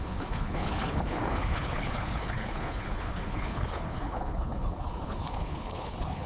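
Steady rumble and hiss inside a car driving slowly along a wet dirt road in rain. About halfway through, the higher hiss drops away, leaving the low rumble and a few faint ticks.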